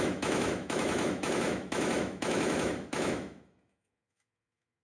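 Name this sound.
rifle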